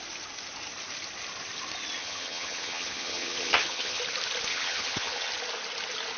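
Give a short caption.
Small pondless waterfall: water spilling from an opening in a dry-stacked stone wall and splashing onto a bed of river rock, a steady trickle and splash.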